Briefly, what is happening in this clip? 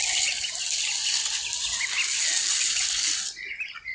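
Mallard ducklings peeping in quick repeated bursts, over a high hiss that cuts in and out in long stretches.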